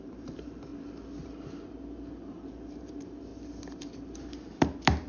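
A trading card is slid into a rigid plastic toploader, with faint plastic scraping and handling noise over a steady low hum. About four and a half seconds in come three sharp clicks in quick succession as the plastic is handled.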